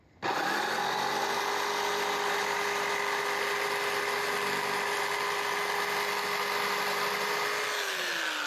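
Black & Decker electric jigsaw starting about half a second in and running steadily as it saws through a small oak board; its pitch drops near the end as the motor slows.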